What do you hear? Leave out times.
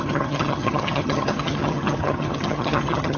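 Pot of sinigang broth boiling steadily, bubbling throughout, with a few short clinks of a metal ladle against the stainless steel pot as it scoops from the broth.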